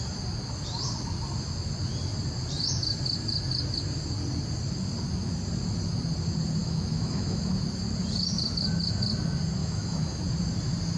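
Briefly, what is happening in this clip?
Insects calling steadily: a constant high-pitched buzz.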